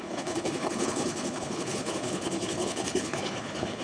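Coloured pencil rubbing back and forth on paper while colouring in: a faint, steady scratching.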